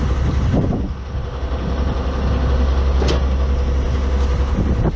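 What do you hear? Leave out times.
Engine of a truck-mounted water-well drilling rig running steadily with a deep drone, while casing is set in the hole.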